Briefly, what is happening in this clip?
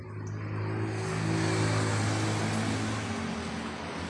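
A motor vehicle driving past.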